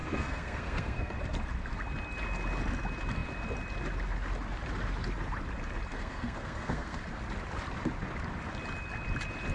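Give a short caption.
Wind buffeting the microphone and water slapping against the hull of a small boat on a choppy bay, with scattered light clicks.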